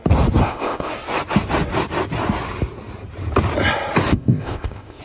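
A wet rag scrubbing foil-faced insulation inside an air handler cabinet, a run of irregular rubbing and scraping strokes as organic growth is wiped off.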